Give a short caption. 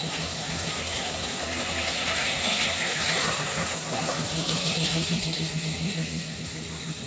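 Case IH tractor's diesel engine running steadily as it drives past pulling a hay mower.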